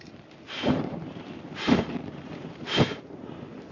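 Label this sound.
scraping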